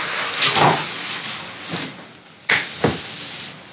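Cardboard box lid sliding off and rustling as the box is opened, followed by a sharp click and a duller knock about a second later.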